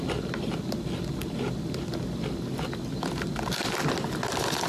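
A foil snack bag crinkling as a hand reaches into it, a flurry of sharp crackles starting about three and a half seconds in after a quiet stretch.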